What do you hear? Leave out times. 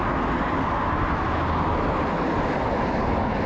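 Steady highway traffic noise from cars and heavy trucks going past, mixed with wind rush on the microphone of a moving bicycle.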